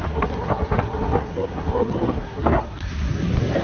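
Steady roar of Niagara Falls and its churning water, with wind buffeting the microphone. About three seconds in it changes abruptly to the rush of fast river rapids.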